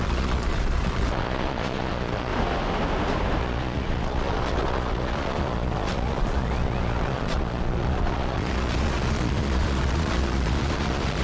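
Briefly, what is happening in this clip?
Heavy rain on a city street and on an umbrella held over the microphone, a steady wash of noise with a low rumble from traffic on the wet road.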